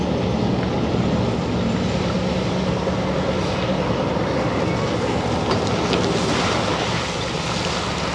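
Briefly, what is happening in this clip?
Monighan 9W walking dragline at work: a steady machinery drone as the loaded 9-yard bucket swings.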